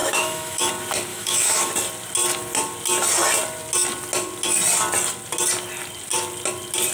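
Silicone spatula stirring and scraping a thick spice paste around a metal kadai, in irregular strokes about two to three a second, over a light sizzle of the paste frying in oil.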